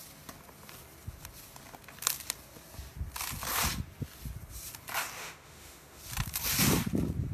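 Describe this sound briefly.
A dry sand-cement block crumbled by hand over a bucket: gritty crunching with sand pouring down onto the pile.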